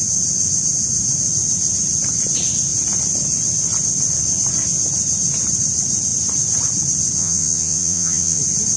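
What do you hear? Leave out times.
Steady high-pitched insect drone, unbroken throughout.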